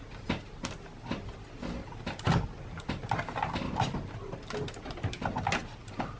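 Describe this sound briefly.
Scattered faint clicks, scrapes and knocks of a GTX 1070 graphics card being handled and seated into a motherboard's PCIe slot.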